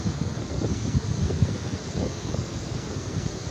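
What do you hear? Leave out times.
Rough sea surf breaking and washing up a sandy beach, with wind buffeting the microphone.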